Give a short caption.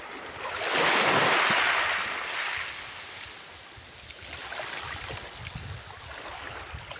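Small waves breaking and washing up onto a beach.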